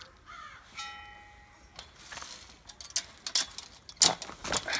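Metal chain and latch of a chain-link gate clinking and rattling as the gate is unfastened, with a ringing clank about a second in and louder clanks toward the end. Crows caw twice at the start.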